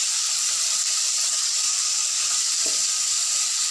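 Beef liver sizzling steadily in oil in a nonstick kadai as it is stirred with a wooden spatula: an even frying hiss.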